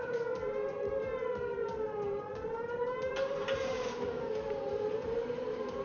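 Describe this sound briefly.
Outdoor tornado warning sirens sounding, a steady wail that wavers gently in pitch, with more than one siren heard together.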